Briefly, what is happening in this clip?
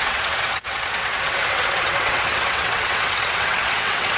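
HO scale model freight train rolling along the track.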